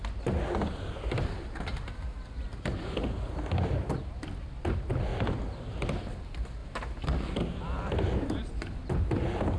Oslo, Spikersuppa, skatepark
Norway, Oslo, skatebord, skatepark, binaural